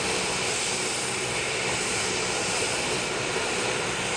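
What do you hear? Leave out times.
AgustaWestland AW139 helicopter's twin turboshaft engines and main rotor running steadily on the ground with the rotors turning, as for a hot load.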